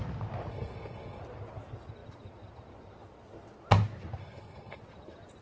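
Aerial firework shells bursting. The deep boom of one burst fades slowly over the first few seconds, and a second sharp boom comes about four seconds in, then dies away.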